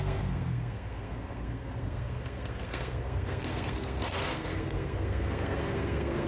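A brown paper bag rustling and crinkling in a few short bursts as a cardboard product box is pulled out of it, over a low steady rumble.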